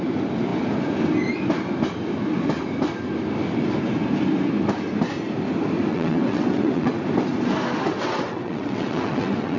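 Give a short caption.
Freight train of flat wagons loaded with shipping containers passing, a steady rolling rumble with irregular clicks from the wheels over rail joints.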